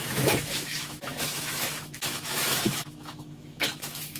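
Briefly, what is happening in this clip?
Unboxing handling noise: irregular crackling and rustling of plastic wrapping being pulled off a foot massager, with light taps and scrapes from the box and packing.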